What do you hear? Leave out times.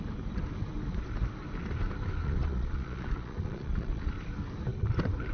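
Mountain bike rolling fast down a dirt trail: wind buffeting the camera microphone over the hum of knobby tyres, with scattered clicks and knocks from the bike over bumps.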